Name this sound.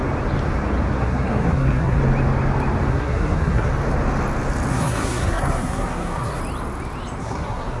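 traffic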